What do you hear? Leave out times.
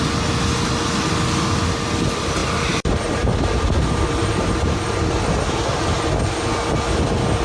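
Airliner jet engines running at taxi idle, a steady whine under a roar.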